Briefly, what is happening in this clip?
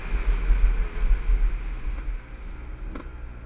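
Motocross dirt bike engine revving up and down over and over as the throttle is worked and gears are changed, heard from on the bike, with occasional knocks and clatter over the bumps.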